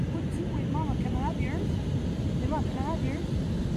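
Wind noise on the microphone and surf, with background voices in two short spells.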